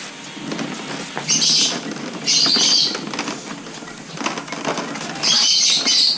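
A cloth rubbing over the plastic body panels of a Yamaha Aerox scooter: short swishing wipes, about one and a half seconds in, two and a half seconds in and again near the end.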